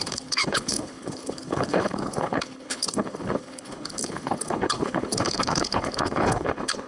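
Light clicks, clinks and knocks of hand tools and engine parts being handled at an open cylinder head, with a brief squeak near the start.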